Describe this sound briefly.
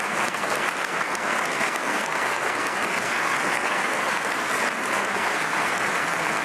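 Concert audience applauding.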